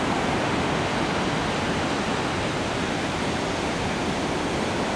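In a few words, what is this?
ambient noise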